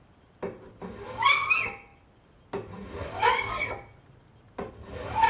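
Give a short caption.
Hand file pushed in slow, even strokes across the top edge of a metal plate clamped in a bench vise, squaring and smoothing the edge.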